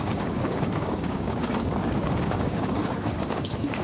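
Strong wind buffeting the fabric walls of an ice-fishing tent: a loud, dense, steady rustle full of rapid crackles.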